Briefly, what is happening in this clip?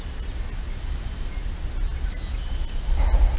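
Marsh ambience: a steady low wind rumble on the microphone.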